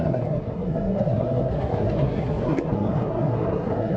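Golf cart driving along, heard from on board: a steady motor whine over a low rolling rumble.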